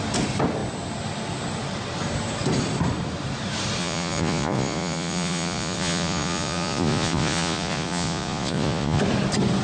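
Automated sheet-metal panel production line running: a steady machine hum with sharp clanks, mostly in pairs, every couple of seconds, as the stations clamp and handle the freezer side panels.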